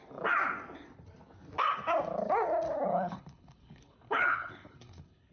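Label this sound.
dog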